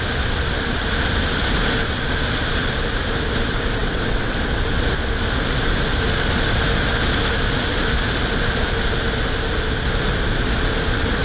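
Steady rushing wind noise buffeting the microphone, with a faint steady hum underneath.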